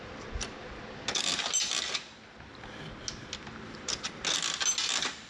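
Coin-operated gumball-style vending machine's metal coin mechanism worked by hand: scattered clicks, then two spells of metallic rattling and clicking as the handle is turned, one a little after half a second in and one near the end.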